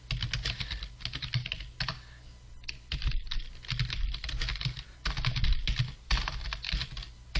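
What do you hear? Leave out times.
Typing on a computer keyboard: runs of key clicks in bursts, with short pauses between words and lines.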